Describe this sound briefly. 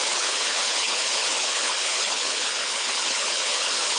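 Mitō Ōtaki, a tall mountain waterfall, pouring onto rock in a steady, loud rush of water.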